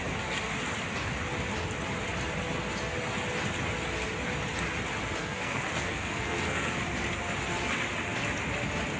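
Muddy floodwater pouring over a concrete weir and churning in the turbulent pool below: a steady, unbroken rushing noise.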